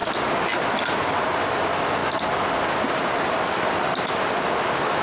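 A few faint, sparse computer mouse clicks, one a quick double click, over a low steady hiss.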